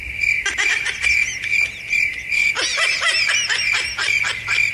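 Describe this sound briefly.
Crickets chirping in a steady, evenly pulsing high trill.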